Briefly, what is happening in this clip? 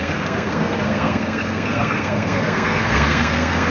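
Diesel engine of a short-wheelbase Nissan Patrol 4x4 revving hard under load as it climbs a steep dirt bank, its pitch rising and falling in several surges as the throttle is worked. Crowd voices are heard around it.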